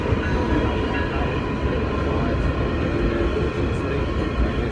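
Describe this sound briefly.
A train running past.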